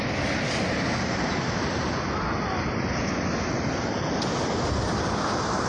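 Ocean surf washing up a sandy beach: a steady rush of breaking waves, with some wind on the microphone.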